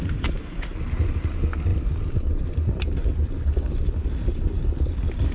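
Steady low rumble of wind buffeting the rider's camera microphone and a mountain bike rolling over a dirt trail, with a few sharp clicks and rattles from the bike.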